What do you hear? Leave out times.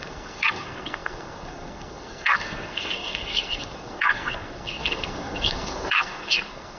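Mandarin duck calling.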